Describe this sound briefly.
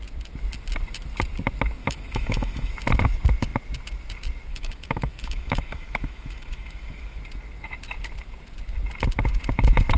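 Mountain bike riding down a bumpy grass trail, heard from a helmet-mounted camera.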